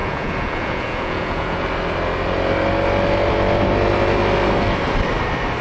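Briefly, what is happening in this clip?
Motorcycle engine running as the bike rides along, over a steady rushing noise.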